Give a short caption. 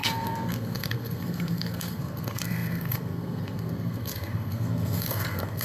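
Paper stick packet being handled and torn open, crinkling.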